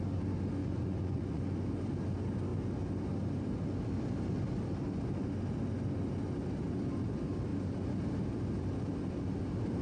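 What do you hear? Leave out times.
Small propeller aircraft in flight, its engine and propeller giving a steady, loud drone with a constant low hum, heard from on board.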